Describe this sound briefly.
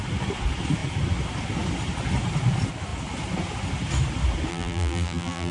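Suburban electric multiple-unit train running, a steady low rumble heard from the open doorway of the moving carriage.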